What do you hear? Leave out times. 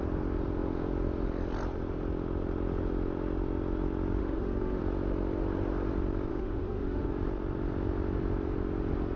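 Motorcycle engine running at a steady cruising pitch over a steady low rumble while riding.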